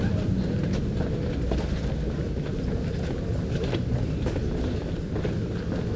Sound effects > Human sounds and actions
Quiet street steps
Man walks in quiet small street in the beguinage of Tongeren, Belgium. Birds. Children.
steps, street, beguinage